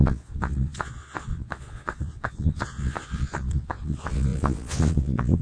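A runner's footsteps: running shoes striking hard ground at a steady pace of about three steps a second. A low rushing noise on the microphone builds near the end.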